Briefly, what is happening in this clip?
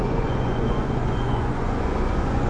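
Motorcycle riding through city traffic: the bike's engine and road and wind noise as one steady rush, with the surrounding traffic mixed in.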